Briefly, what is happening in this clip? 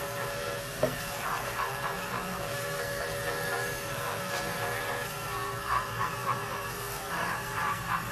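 Electric pet clippers running with a steady buzz, cutting through a long-haired cat's coat, with scattered short clicks.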